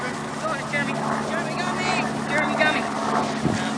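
Distant shouts and calls from players and spectators across a soccer field, several high-pitched voices overlapping, over a steady low hum.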